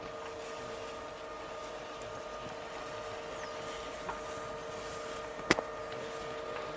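Steady mechanical hum made of a few constant tones, with one sharp click about five and a half seconds in.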